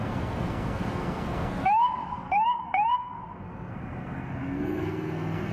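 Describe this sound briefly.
Emergency vehicle sirens over steady street traffic.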